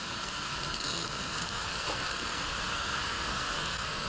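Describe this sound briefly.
Steady rushing noise of a large underground waterfall pouring down a deep cave shaft, with spray and dripping water around the microphone.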